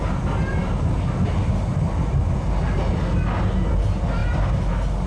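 A passenger sleeper train running on rails, heard from inside the carriage: a steady rumble and rattle of the wheels on the track, with brief high squeaks now and then.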